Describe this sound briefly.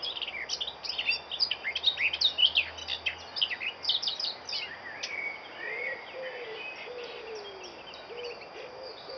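Outdoor birdsong: several birds singing in quick chirping phrases.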